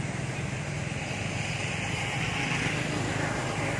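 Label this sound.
engine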